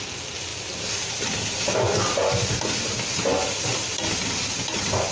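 Onion, tomato and spice masala sizzling in hot oil in an aluminium pot while a wooden spatula stirs it. The stirring grows louder about half a second in, with short scrapes of the spatula against the pot every second or so.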